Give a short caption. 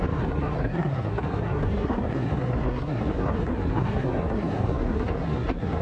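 Ski-Doo snowmobile engine and track running steadily at trail-riding speed, with heavy wind buffeting on the microphone.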